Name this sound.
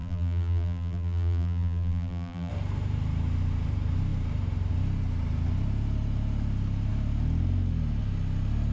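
truck engine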